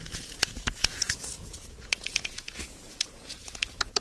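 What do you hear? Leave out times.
Close crinkling and sharp irregular clicks and taps.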